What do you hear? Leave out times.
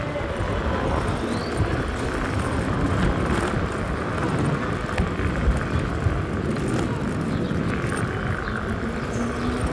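Steady rumble and rattle of an electric scooter's tyres running over a paving-stone street.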